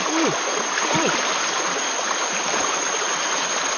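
Swollen, fast-flowing floodwater rushing steadily past the bank, with a couple of short swooping tones about half a second and a second in.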